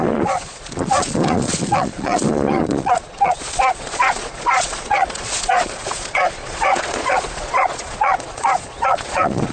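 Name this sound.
beagle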